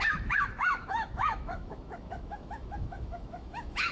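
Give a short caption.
Puppies whimpering and yipping: many short, high-pitched cries in irregular clusters, some rapid runs of yips.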